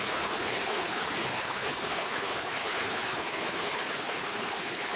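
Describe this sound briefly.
Shallow mountain stream rushing steadily over rocks and riffles.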